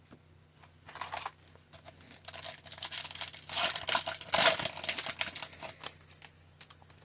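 A foil 2019-20 Upper Deck Series 2 hockey card pack torn open and crinkled by hand, the wrapper crackling in bursts, loudest about three and a half to four and a half seconds in, followed by a few light clicks as the cards are slid out of the wrapper.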